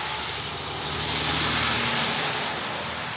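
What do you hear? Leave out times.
A semi-trailer truck driving past.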